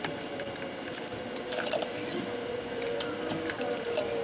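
Scattered light metallic clicks and small rattles, in short clusters, as the crankshaft of the 3VZ-E V6 is turned over by hand with a tool, over a faint steady hum.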